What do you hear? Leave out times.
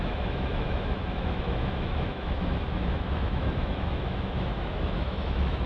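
Inside-the-coach running noise of a Jaipur Metro train pulling into a station: a steady low rumble with a rushing wash over it.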